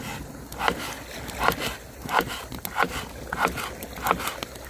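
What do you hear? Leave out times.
A knife slicing a leek into rounds on a wooden bowl.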